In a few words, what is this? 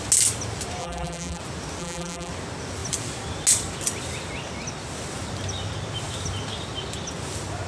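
twigs snapping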